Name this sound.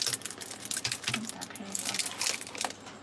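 pens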